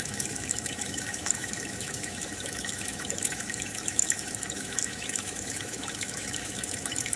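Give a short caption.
Aquarium water trickling and bubbling steadily, with a constant patter of tiny splashes and pops, as from a filter outflow or air bubbles breaking at the surface.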